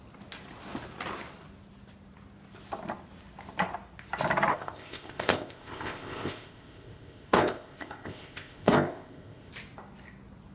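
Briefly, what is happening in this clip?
Irregular wooden knocks and clattering, with some metallic clinks, as timber beams and metal pipe pins are handled and fitted on a wooden lever-driven block press.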